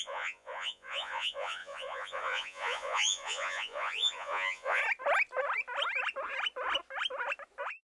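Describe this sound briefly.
Guinea pigs wheeking.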